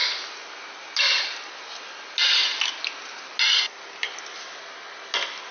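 Metal serving spoon and fork tossing oily carrot slices on a ceramic plate: four scraping clinks of metal against the plate, about one a second, then a few light ticks and a single sharp fork tap near the end.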